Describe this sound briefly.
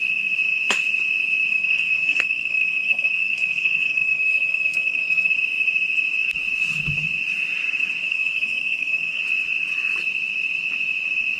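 Crickets calling in one steady, unbroken high-pitched trill, with a few faint knocks.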